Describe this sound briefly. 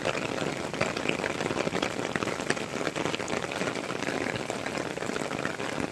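Heavy rain falling on wet concrete paving: a steady, dense patter of countless drops hitting the surface.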